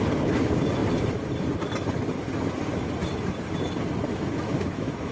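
Open rail car running along narrow-gauge track: a steady loud rumble and rattle of wheels on the rails.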